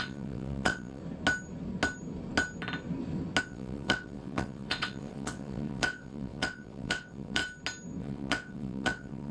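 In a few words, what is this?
anvil hammering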